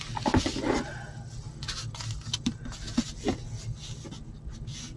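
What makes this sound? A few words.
felt handling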